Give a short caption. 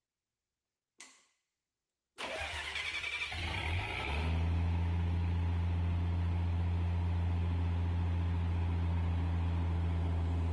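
Arrow A54 six-cylinder natural gas engine being started.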